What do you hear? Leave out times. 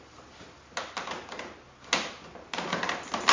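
Hands handling the fairing-pocket cover and trim on a Honda Goldwing 1500 SE: scattered clicks, knocks and rustles.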